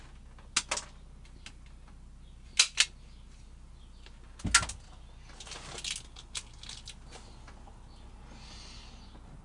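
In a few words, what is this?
wrench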